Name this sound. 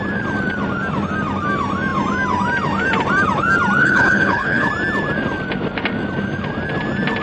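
siren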